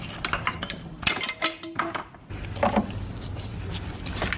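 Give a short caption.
Hand ratchet wrench clicking in quick, even runs as bolts are undone, with scattered metallic clinks of tools and connectors; a faint steady low hum runs underneath.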